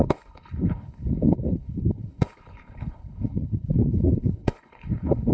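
Three pistol shots from a Sig Sauer P220 firing .45 ACP, about two seconds apart, over heavy wind buffeting on the microphone.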